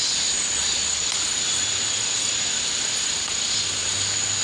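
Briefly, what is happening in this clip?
Insects chirring steadily in the garden, a high thin tone over a hiss of more insects, with a few sharp clicks.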